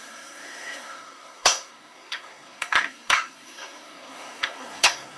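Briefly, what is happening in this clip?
Cast-iron pillow block bearing housings knocking and clanking against a steel workbench as they are handled: about six sharp metallic knocks.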